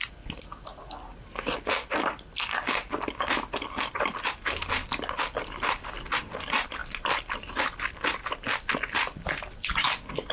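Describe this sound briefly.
Close-miked chewing of raw whitebait sashimi with a crunchy seasoned vegetable salad: continuous wet crunching and smacking.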